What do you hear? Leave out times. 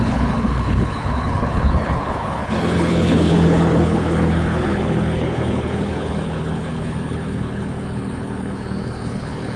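Heavy buses and trucks driving past on a highway, a steady engine drone with tyre and road noise.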